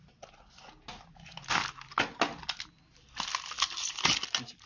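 Hands opening a cardboard Beyblade toy box and handling its plastic packaging: irregular tearing, rustling and crinkling of card and plastic.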